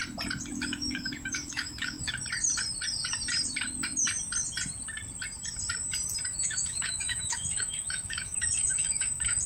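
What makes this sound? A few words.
bird chicks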